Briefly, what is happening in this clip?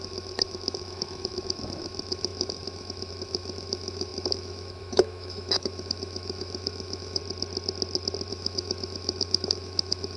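Two recordings of a failing hard disk drive with a physically damaged disk assembly. The first is a loud, steady buzzing hum with a few sharp clicks.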